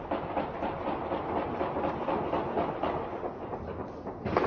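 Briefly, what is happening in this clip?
Distant celebratory gunfire and firecrackers at New Year's midnight, merging into a dense, continuous crackle over a low rumble.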